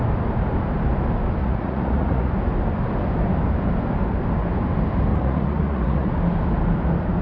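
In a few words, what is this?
traffic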